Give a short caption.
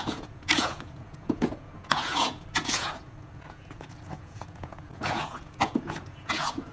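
A spatula stirring and folding thick mashed potato in a nonstick pan.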